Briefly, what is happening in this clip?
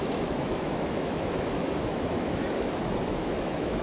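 Steady rushing of flowing river water, an even wash of noise with no distinct events.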